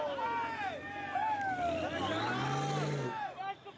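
Car doing a burnout: tyres squealing in long wavering tones, with the engine revving up and holding high for about a second and a half past the halfway point. A crowd shouts around it.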